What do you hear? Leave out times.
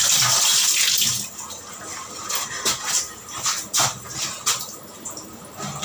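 Water running from a kitchen tap in two spells.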